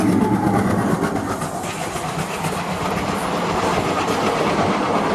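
A WDM3D diesel locomotive with a 16-cylinder ALCO engine passes close with its engine running. After about two seconds the passenger coaches follow, their wheels clattering over the rail joints.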